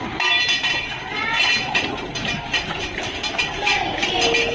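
Stainless-steel dog bowls clanking on a tiled floor as dogs eat from them: several sharp knocks, each with a brief metallic ring. The loudest come about half a second in and near the end.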